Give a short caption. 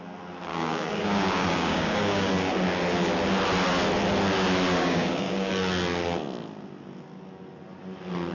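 Four-stroke automatic Vespa racing scooters running around a circuit.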